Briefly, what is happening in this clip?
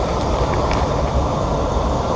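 Scattered sharp clicks and snaps of airsoft guns firing, over a steady rough rustle and scrape of a player moving on dirt and gravel.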